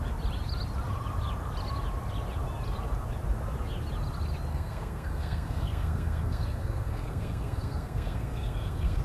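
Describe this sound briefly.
Chickens clucking, with short calls repeating throughout.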